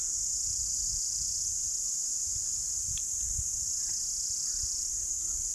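Steady high-pitched chorus of insects shrilling without a break, with an uneven low rumble underneath.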